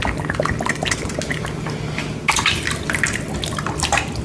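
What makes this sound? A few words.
dripping liquid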